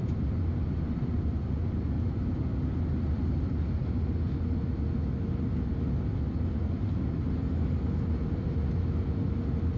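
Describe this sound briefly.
Airbus A330neo's Rolls-Royce Trent 7000 engines and airflow as a steady low rumble with a faint steady hum.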